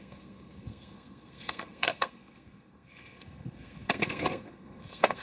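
Scattered sharp plastic clicks and handling noise from the WPL D12 RC truck's transmitter and body being handled to switch the power on: a couple of clicks about two seconds in, a short flurry a little after four seconds, and one more near the end.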